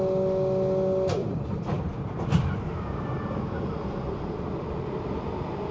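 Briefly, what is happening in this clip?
Tram's electric drive whine dying away with a short falling glide as it halts.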